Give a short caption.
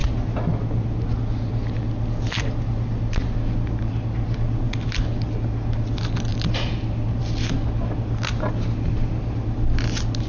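Thick green buckeye husk being cut and pried apart by hand: about a dozen sharp snaps and clicks at uneven intervals as the husk splits and breaks, over a steady low hum.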